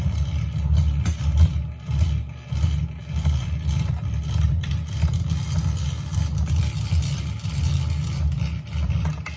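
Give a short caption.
Battery-powered 'Gone Fishin'' rotating fishing game running: the motor and gears turning the board make a steady low rumble that pulses unevenly, with a few light plastic clicks from the rod and fish.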